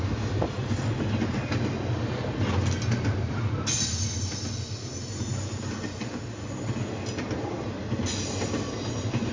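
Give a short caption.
Double-stack intermodal freight train's well cars rolling past close by: a steady low rumble of steel wheels on the rails.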